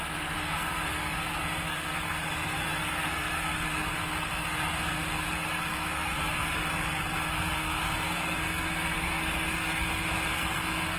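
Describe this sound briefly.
Powered paraglider's engine and propeller running steadily in flight, a constant drone whose pitch holds level, heard close with rushing air noise.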